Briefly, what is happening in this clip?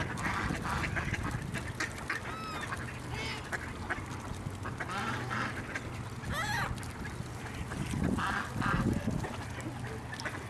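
Mallards quacking in short, scattered calls over a steady low hum.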